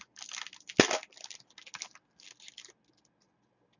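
A trading-card pack's wrapper crinkling and tearing as it is opened by hand: crackling for about three seconds, with one sharp snap about a second in.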